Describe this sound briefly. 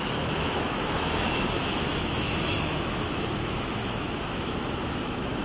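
A low engine drone over steady outdoor noise.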